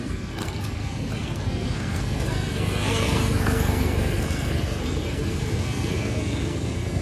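Small single-cylinder Hero motorcycle engine running steadily at idle. A road vehicle passes about three seconds in, making the sound louder for a moment.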